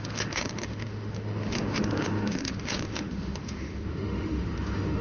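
Foil Pokémon booster-pack wrapper crinkling and trading cards rustling as they are slid out and rearranged by hand, with a few sharp crackles in the first three seconds. A low steady hum under it stops about three seconds in.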